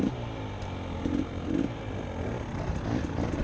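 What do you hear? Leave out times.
Dirt bike engine heard from the rider's helmet, revving up and dropping back again and again as the bike is ridden along a gravel trail.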